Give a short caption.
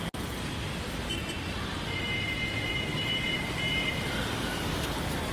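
Dense city road traffic: a steady hum of many cars and trucks.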